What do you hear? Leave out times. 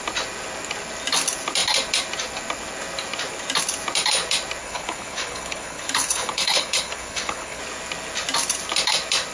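Homemade frame-by-frame film telecine at work.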